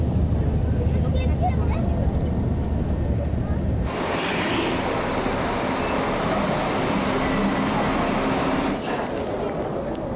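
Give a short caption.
Steady low engine and road rumble inside a moving bus.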